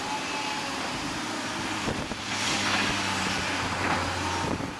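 Diesel engines of tracked excavators and a bulldozer working on rubble, a steady low drone with a few knocks, over wind on the microphone.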